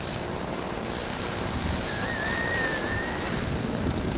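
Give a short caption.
A car driving slowly along a slushy, plowed street: steady engine and tyre noise.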